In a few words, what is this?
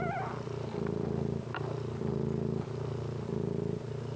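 cat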